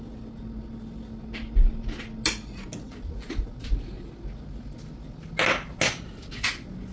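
Metal fork clinking and scraping against a ceramic plate of food: a scatter of sharp clicks, the loudest two close together about three-quarters of the way through.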